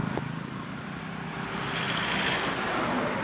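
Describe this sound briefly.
Road traffic passing.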